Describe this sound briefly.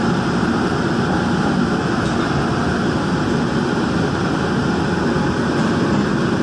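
Gwangju Metro Line 1 train running steadily along the track, heard from inside the passenger car: an even rumble of wheels and running gear.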